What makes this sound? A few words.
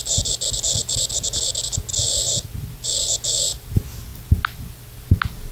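touchscreen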